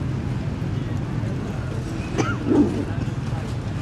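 A short animal call about two and a half seconds in, over a steady low background.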